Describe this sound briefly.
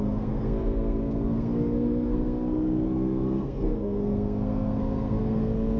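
Honda Civic Si's 2.0-litre four-cylinder engine pulling hard under acceleration, heard from inside the cabin.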